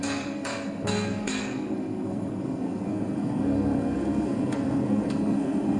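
Blacksmith's hand hammer striking a red-hot rail spike blade on the anvil: four ringing blows at about two and a half a second, then the hammering stops about two seconds in, with two light taps later.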